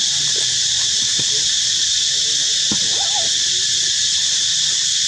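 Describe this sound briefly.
A loud, steady high-pitched hissing drone.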